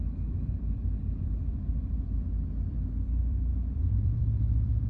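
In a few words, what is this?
truck engine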